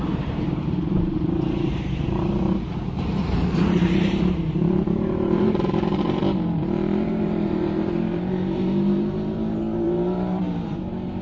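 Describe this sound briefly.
Road traffic: motor vehicle engines running as they pass on the road, with a low rumble.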